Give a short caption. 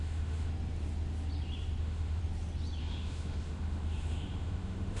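A few short bird chirps over a steady low rumble.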